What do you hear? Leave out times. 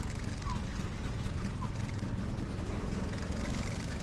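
1975 Vespa Super scooter's two-stroke single-cylinder engine running steadily as it is ridden.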